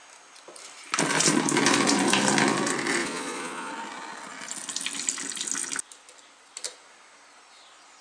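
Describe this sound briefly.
Engine coolant pouring from a disconnected radiator hose of a KTM Duke 790 into a bucket.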